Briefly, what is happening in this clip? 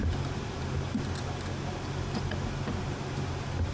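Soldering a motor wire to an ESC tab.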